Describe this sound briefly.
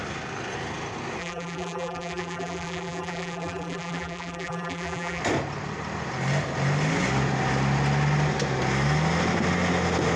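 Diesel tipper truck loaded with rock pulling away.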